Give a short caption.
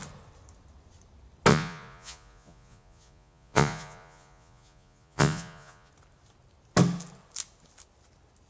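Hand adze hewing a red pine log.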